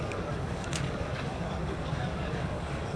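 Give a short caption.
Steady low background rumble.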